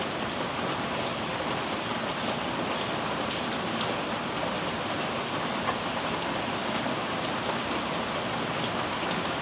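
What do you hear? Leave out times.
Heavy, steady rain falling on a paved yard, puddles and leafy potted plants, with now and then a single louder drop ticking.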